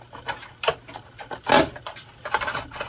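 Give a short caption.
Small screws being undone by hand with a screwdriver on a clock's case: scattered light clicks and stretches of faint scraping.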